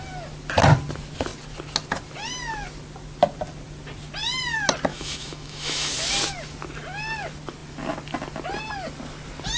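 Very young kitten mewing repeatedly: about eight short, high-pitched mews, each rising and then falling in pitch. A sharp knock about half a second in is the loudest sound.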